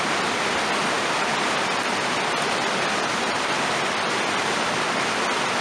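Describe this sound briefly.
Steady, even rush of water flowing over rocks in a stream.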